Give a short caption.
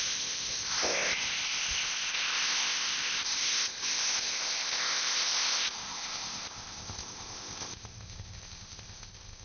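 Scattered knocks and clicks of food and utensils being handled.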